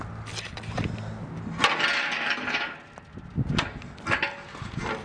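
Footsteps crunching and clicking on gravel, with a sharp crack about one and a half seconds in followed by about a second of gritty crunching, over a faint low steady hum.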